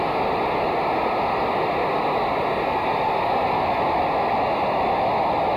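Baseball stadium crowd cheering as three runs score on an outfield error, heard as a loud, steady roar of many voices.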